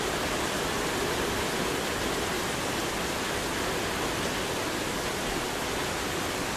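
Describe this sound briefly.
Steady medium-intensity rain falling: an even, unbroken hiss of many drops with no single loud event.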